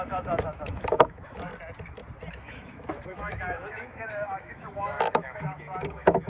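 Indistinct chatter of several people's voices, broken by a handful of sharp knocks or clicks: one at the very start, one just under one and a half seconds in, and two more around five and a half and six and a half seconds in.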